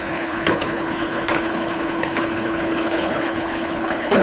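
Metal baking tray sliding into the rack of a running countertop air fryer oven: a few light scrapes and clicks, then one loud clunk near the end as it is pushed home. Under it runs the steady hum of the oven's fan.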